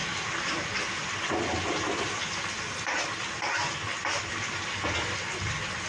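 Spatula stirring in a non-stick wok while onion and ground shallot-garlic paste fry in hot oil: a steady sizzling hiss broken by about six sharp scrapes and knocks of the spatula against the pan.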